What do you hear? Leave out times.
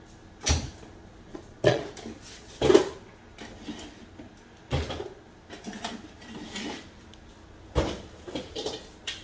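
Kitchen clean-up handling sounds: a plastic trash bag shaken open and rustling.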